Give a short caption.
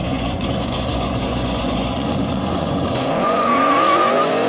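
Chevrolet TrailBlazer engine revving hard during a burnout, the rear tyres spinning in their own smoke.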